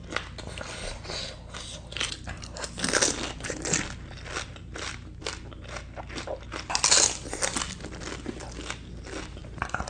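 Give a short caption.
Crunching and chewing of pani puri with raw green chillies: crisp puri shells cracking between the teeth.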